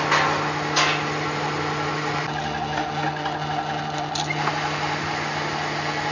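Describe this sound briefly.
Manual metal lathe running with a steady hum while turning a small metal firing pin.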